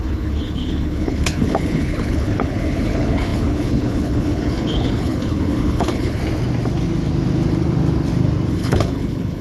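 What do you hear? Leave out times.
A heavy cleaver chopping rohu fish on a wooden log chopping block.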